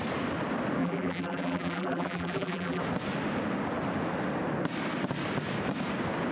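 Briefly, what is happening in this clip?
Aerial firework shells bursting in a dense, unbroken barrage.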